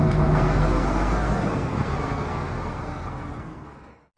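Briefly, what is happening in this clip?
Diesel engine of an XCMG LW500FN wheel loader working, with sharp cracks and knocks of block walls breaking and rubble falling.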